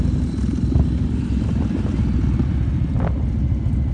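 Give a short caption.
Motorcycle engine running while riding along at road speed, heard as a loud, steady low rumble mixed with wind noise on the microphone.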